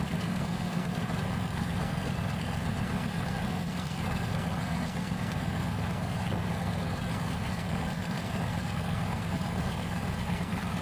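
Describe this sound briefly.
Pratt & Whitney R-1830 Twin Wasp 14-cylinder radial engine from a B-24 Liberator running steadily on a ground test stand, driving its propeller.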